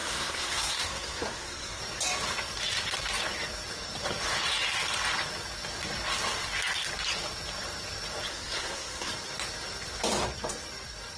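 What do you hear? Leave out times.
Clams clattering shell on shell as they are taken by the handful from a plastic bowl and dropped into a wide pan of paella.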